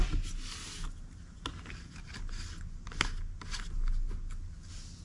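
Plastic jug of soap set down on a wooden table with a dull thump, followed by scattered light clicks and scrapes of hands handling the jug and bottle.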